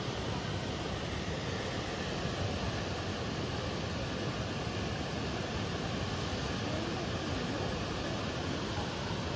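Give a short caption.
Ethipothala Falls running in full flow: a steady rush of water pouring over the rock ledges into the pool below, even and unbroken throughout.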